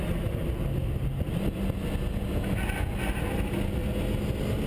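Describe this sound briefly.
Lotus Exige's four-cylinder engine heard from inside the cabin at track speed over steady tyre and wind noise, its pitch dipping under braking, climbing and falling again through the corners.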